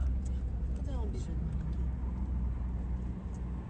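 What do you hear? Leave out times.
Steady low rumble of a vehicle driving on a snow-covered road, heard from inside the cabin.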